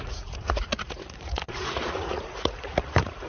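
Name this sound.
water lapping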